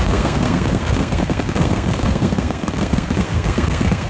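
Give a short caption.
Kerala temple fireworks (vedikkettu) going off in an unbroken, dense barrage: explosions follow each other so fast that they run together into one continuous rattle, with no pause.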